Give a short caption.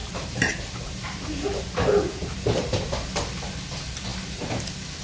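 Close-up chewing and mouth sounds of a man eating rice.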